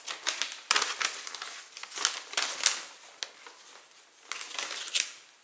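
Paper instruction leaflet being unfolded and handled: a run of irregular crinkling rustles that stops about half a second before the end.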